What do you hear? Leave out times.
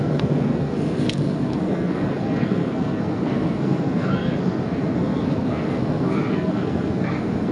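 Sydney Trains double-deck electric train running at speed, heard from inside the carriage: a steady rumble of wheels on track and car body.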